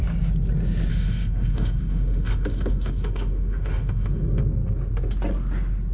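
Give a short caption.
Metal brake parts clicking and scraping as they are worked by hand, over a steady low rumble.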